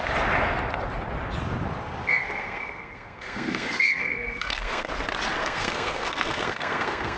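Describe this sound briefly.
Ice hockey skates carving and scraping across the rink ice in a steady rush.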